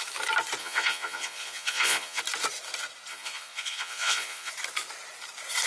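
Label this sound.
bamboo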